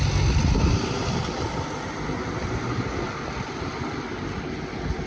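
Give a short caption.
A vehicle passing.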